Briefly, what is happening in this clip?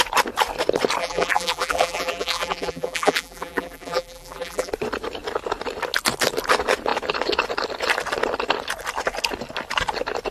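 Close-miked ASMR eating sounds.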